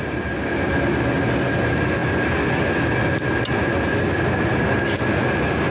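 Steady mechanical noise with a high whine, swelling about half a second in, with a few faint clicks.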